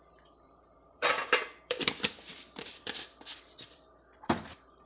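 Clatter and knocks of kitchen items being handled and set down on a countertop, a quick run of them and then one sharper knock about four and a half seconds in.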